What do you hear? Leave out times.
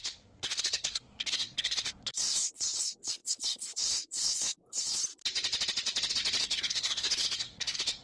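Sparrows chirping loudly in a dense, rapid, unbroken stream of high chirps with short breaks: a sparrow lure call of the kind played to draw sparrows into a trap.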